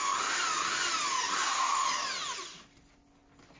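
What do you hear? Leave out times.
Corded electric drill spinning a round scrubbing brush on sofa upholstery, its motor whine wavering in pitch.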